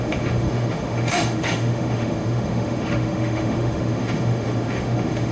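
Small metallic clicks and ticks as long steel mounting screws are handled and turned in by hand on a radiator's metal frame. The loudest clink comes about a second in, with lighter ticks later, over a steady low hum.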